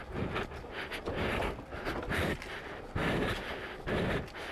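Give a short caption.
A wrecked scooter being pushed by hand over rocky ground, with footsteps.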